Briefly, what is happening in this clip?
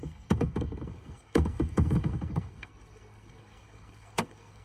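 Kayak moving through a shallow, fast inflowing current: a steady rush of moving water.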